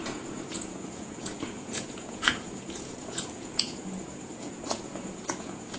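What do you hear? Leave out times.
Close-up chewing and lip-smacking while eating puri and potato curry by hand.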